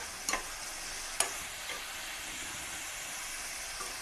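Chopped onions sizzling in oil in a metal kadhai while a steel ladle stirs them, scraping and knocking against the pan, with two sharper knocks about half a second and one and a half seconds in.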